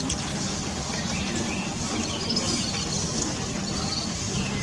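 Steady outdoor background noise with a few faint, short, high chirps about halfway through and near the end.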